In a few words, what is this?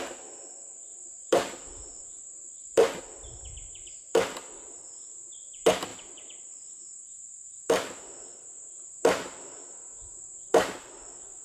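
sledgehammer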